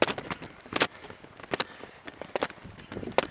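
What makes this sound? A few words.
camera rattle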